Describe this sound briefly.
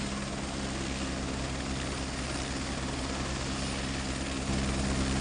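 Single-engine Eurocopter AS350 Écureuil helicopter running on the ground.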